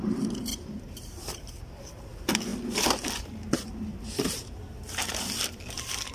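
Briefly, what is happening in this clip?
A cloth pouch and plastic packaging being handled and unwrapped by hand, rustling and crinkling in irregular short bursts with a few sharp clicks.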